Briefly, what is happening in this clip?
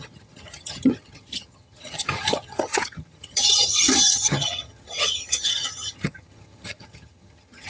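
Scattered light clinks of metal pots and utensils.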